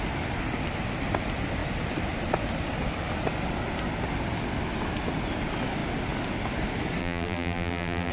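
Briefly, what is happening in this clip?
Steady rushing roar of river water over rapids, with wind buffeting the microphone.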